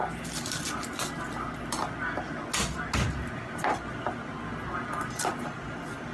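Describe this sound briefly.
Kitchen knife chopping garlic cloves on a plastic cutting board: irregular sharp knocks, a few of them much louder than the rest.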